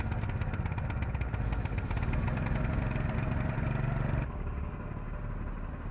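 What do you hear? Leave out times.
Small air-cooled petrol engine of a portable pump unit running close up, its firing an even rapid beat.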